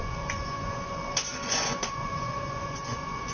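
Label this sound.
arc welder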